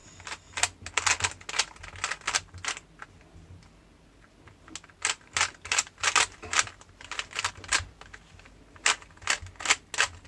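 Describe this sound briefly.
Plastic 3×3 Rubik's cube being turned by hand.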